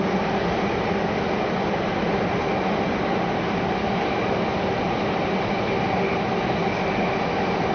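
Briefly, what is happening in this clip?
Singapore MRT subway train running at a steady speed, heard from inside the carriage: a continuous rumble of wheels on rail with a steady hum of several motor tones over it, with no change in speed.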